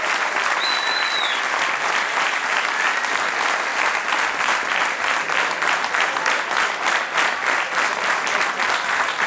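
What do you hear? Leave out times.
Audience applauding steadily.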